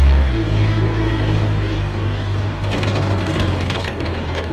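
Model T roadster pickup running on the road, its engine a steady low hum that eases off about half a second in. Light rattles and clicks come through in the second half.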